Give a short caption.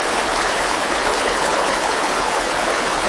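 Shallow river water flowing steadily over a rocky bed, an even rushing babble with no distinct splashes.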